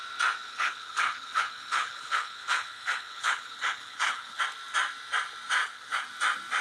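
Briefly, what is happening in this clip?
The DCC sound decoder in a Roco HO model of a Bavarian S 3/6 4-6-2 steam locomotive plays steam-exhaust chuffs through the model's small loudspeaker as it runs.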